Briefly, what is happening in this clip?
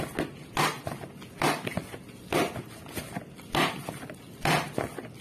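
Bread dough being kneaded by hand in a plastic bowl.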